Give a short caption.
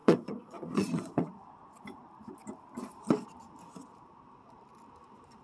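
Sharp clicks and knocks with light rustling as a Polk Audio satellite speaker is handled on a tabletop and clear speaker wire is worked into its spring-clip terminals.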